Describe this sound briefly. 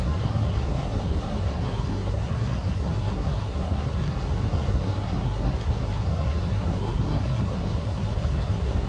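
Steady running noise inside an MCI D4505 motorcoach cruising on the highway: a low drone of engine and tyres.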